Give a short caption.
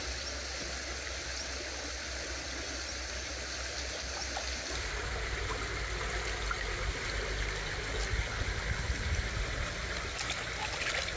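Shallow rocky stream running: a steady rush and trickle of water over stones.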